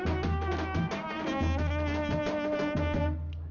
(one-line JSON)
{"title": "Trubaci u Knez Mihajlovoj, Belgrade", "date": "2011-06-15 17:10:00", "latitude": "44.82", "longitude": "20.45", "altitude": "115", "timezone": "Europe/Belgrade"}